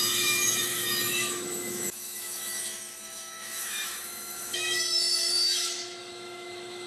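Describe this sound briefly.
SawStop table saw ripping a long Sitka spruce stave along the fence: the blade and motor hum at a steady pitch while the blade cuts through the wood.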